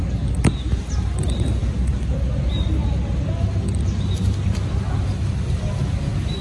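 Outdoor background: a steady low rumble with several brief high chirps scattered through it, and one sharp click a little under a second in.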